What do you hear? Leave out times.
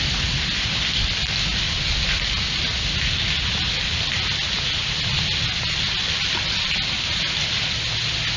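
Steady rain falling, an even hiss with a few sharper drop ticks scattered through it.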